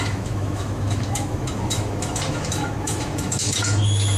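Popcorn kernels popping inside a closed aluminium pressure cooker on a gas burner: scattered, irregular sharp pops through the lid. Near the end the cooker is shaken on the stove grate, a louder rattle of metal and kernels lasting under a second.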